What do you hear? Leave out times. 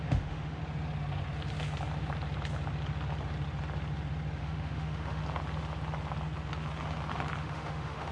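Pickup truck engine running steadily at low speed as the truck creeps forward over gravel, with a light crackle of gravel under the tyres.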